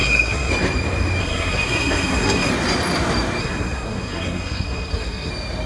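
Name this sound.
train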